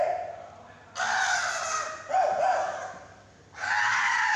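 A group of voices shouting a rehearsed cheer in loud bursts: one a little over half a second in, another right after it, and a longer one about three and a half seconds in.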